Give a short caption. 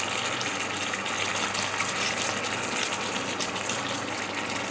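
Mutton cooking in its own juices in a nonstick pan, the liquid bubbling and sizzling steadily.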